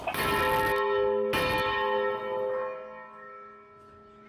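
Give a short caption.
Bronze church bell tolling a dobre, the Portuguese toll for the dead.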